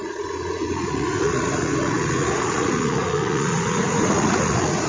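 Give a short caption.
Road traffic moving off over the level crossing as it reopens.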